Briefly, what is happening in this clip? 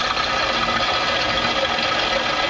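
Handheld power tool motor running steadily under load, cutting metal to open up holes in the bellhousing's adapter plate.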